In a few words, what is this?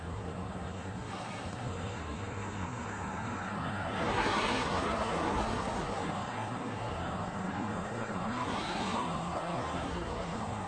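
wind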